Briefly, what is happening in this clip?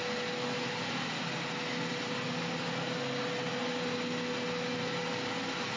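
Robot vacuum cleaner running: a steady whirr of its suction fan and brushes, with a faint whine that comes and goes.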